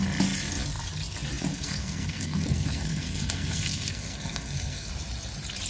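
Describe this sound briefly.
Tap water running into a plastic colander of sliced snake gourd in a steel sink, with hands rubbing and turning the wet pieces as they are washed.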